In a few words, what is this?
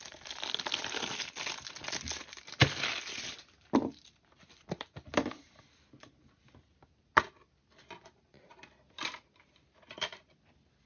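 plastic wrap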